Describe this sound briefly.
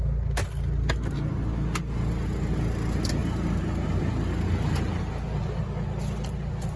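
Freightliner FLD120's diesel engine idling steadily to keep the air system aired up, with no air-leak hiss standing out.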